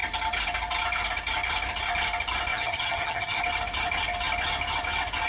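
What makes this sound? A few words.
truck engine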